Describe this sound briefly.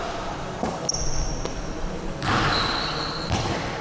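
Basketball shooting practice: the ball strikes the rim and bounces several times on the hard court floor, a sharp knock with each bounce, with a couple of short, high sneaker squeaks in between.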